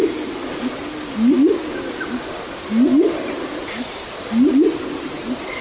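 Violaceous coucals calling: low, hollow hoots, each a quick pair of notes sweeping up in pitch, repeated evenly about every second and a half.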